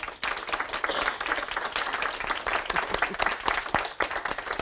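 Audience applauding, many hands clapping at once in a dense, steady patter.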